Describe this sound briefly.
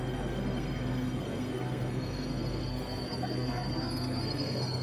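Beijing Subway Line 5 train moving slowly alongside the platform with a steady low hum.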